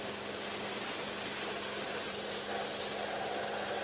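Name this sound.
welder and die grinder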